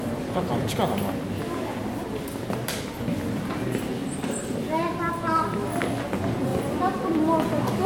Inside of the main building of Hasedera building. You can hear tourists and children talking, as well as coins being thrown inside the prayer chest. Recorded with Zoom H2n
Kanagawa-ken, Japan